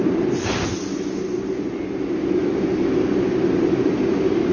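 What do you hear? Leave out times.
R62 New York subway train starting out of the station and rolling past: a steady hum and running noise from the cars.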